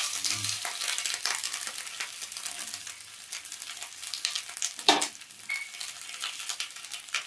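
Banana-leaf parcels of mackerel crackling and sizzling in a hot kadhai cooked without oil, with leaf crinkling as the parcels are turned over by hand. There is one sharp knock about four and a half seconds in.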